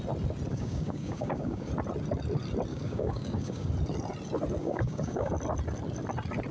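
Wind buffeting the microphone of a camera on a moving motorcycle at road speed, with the motorcycle's engine and tyre noise running underneath.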